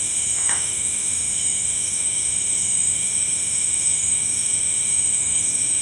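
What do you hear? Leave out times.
A steady chorus of crickets and other night insects: a dense, high-pitched trilling at several pitches at once, unchanging throughout.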